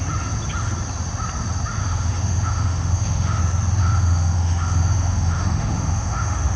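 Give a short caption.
Low wind rumble on the microphone.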